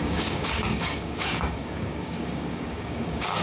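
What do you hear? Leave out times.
Cordless drill driving wood screws through a metal bracket into a pine board, with knocks of the bracket and drill against the board.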